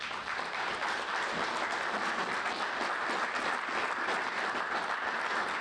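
Audience applauding, starting suddenly and holding steady.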